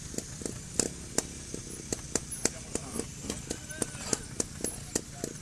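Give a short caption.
Aprilia Climber two-stroke trials motorcycle working up a steep rocky climb at low revs, its exhaust popping rapidly.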